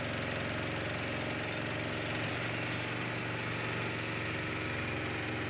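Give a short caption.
Long-tail boat engine running steadily under way.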